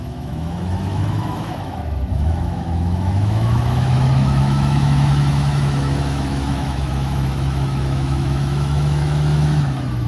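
Steyr-Puch Pinzgauer engine revving up about two and a half seconds in, then held high and steady as the truck pulls through deep mud, with a steady hiss over it.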